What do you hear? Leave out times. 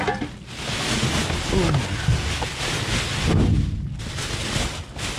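Plastic garbage bags and food packaging rustling and crinkling as gloved hands dig through a dumpster.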